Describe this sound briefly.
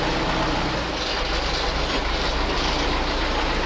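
Diesel tractor engine running steadily as the tractor is driven slowly into a shed.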